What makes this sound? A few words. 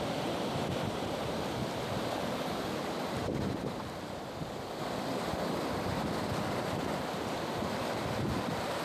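ocean waves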